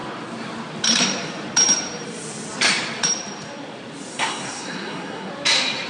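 Metal clanks from a plate-loaded seated calf raise machine being set up: about six sharp, irregular knocks of steel on steel, each with a brief ringing tone.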